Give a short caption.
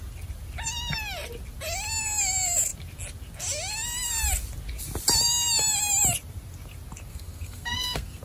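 Newborn kitten mewing.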